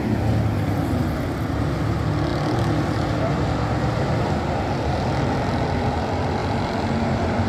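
A pack of dirt-track stock cars racing, their engines running loud and steady together.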